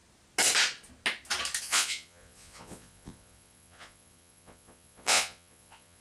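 Two shots from an airsoft Colt M1911 pistol, each a short sharp pop, the first just under half a second in and the second about four and a half seconds in. A quick run of clicks and knocks follows the first shot.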